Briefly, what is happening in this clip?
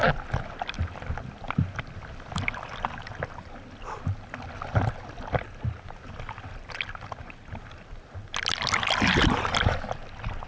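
Seawater splashing, sloshing and gurgling around a GoPro camera held at the surface of choppy sea, the lens dipping in and out of the water. Several loud rushes of water come and go.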